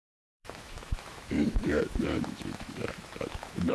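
A brief dead silence, then steady hiss with faint, muffled voice-like sounds in which no words can be made out, and two low thumps about a second in.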